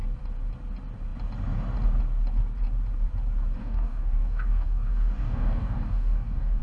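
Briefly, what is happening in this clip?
2006 Jeep Wrangler Unlimited's 4.0-litre straight-six running with a steady low rumble while the Jeep sits still.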